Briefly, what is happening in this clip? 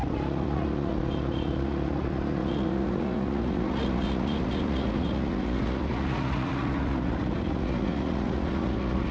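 Dirt bike engine running while riding, its pitch rising and falling with the throttle, under a heavy low rumble of wind on the microphone.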